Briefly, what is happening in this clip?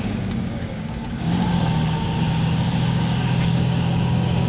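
Diesel engine of a 1975 Dodge Big Horn tandem-axle tractor, heard from inside the cab as the truck pulls along the road, with a steady whine above the engine note.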